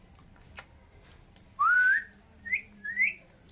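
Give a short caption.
Indian ringneck parakeet whistling.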